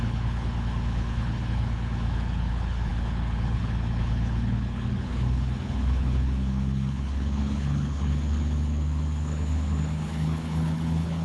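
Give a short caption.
Class 221 Super Voyager diesel-electric train pulling away from the platform, its underfloor diesel engines running under power with a steady low drone, and a faint high whine rising in pitch as it gathers speed.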